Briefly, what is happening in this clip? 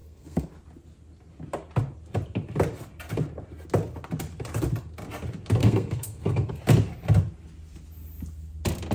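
Plastic food storage containers clunking and clattering as they are set into a refrigerator's crisper drawer and onto its shelves: a run of irregular knocks and thunks.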